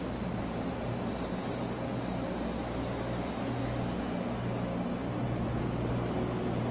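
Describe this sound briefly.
Diesel engines of heavy lifting machinery running steadily, a continuous low rumble with a broad hiss above it.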